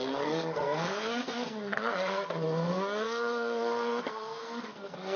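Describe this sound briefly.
Mazda RX-7 drift car pulling away hard and drifting, engine revs rising and falling several times, with tyres squealing.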